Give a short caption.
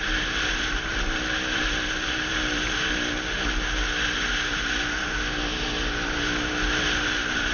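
2006 Suzuki RM-Z250's single-cylinder four-stroke engine running hard at a steady speed, with a few brief dips and recoveries in pitch.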